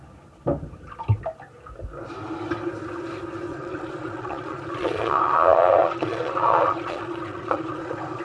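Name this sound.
running water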